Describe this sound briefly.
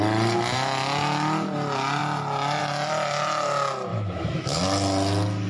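Engine of a modified Suzuki Jimny off-road 4x4 under load as it climbs a rocky dirt trail, revving up and down so its pitch rises and falls repeatedly.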